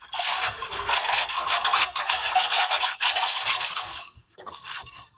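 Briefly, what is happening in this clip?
A long wooden straightedge scraped along a cement-rendered wall: two long stretches of rasping scraping.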